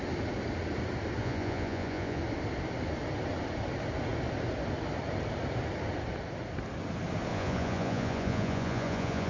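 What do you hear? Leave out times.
Steady rushing noise of water outdoors at night, with no distinct events.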